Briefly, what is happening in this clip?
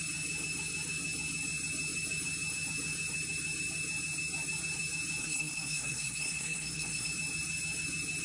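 Front-loading washing machine running at a steady speed: an even motor hum with a thin high-pitched whine over it and no knocking.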